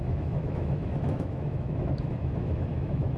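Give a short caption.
415 series electric multiple unit running along the track, heard from the driving cab of the leading car: a steady rumble of wheels on rail with scattered clicks and knocks.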